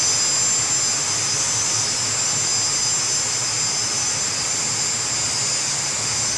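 Jet engine running steadily: a high-pitched turbine whine over a constant rushing roar.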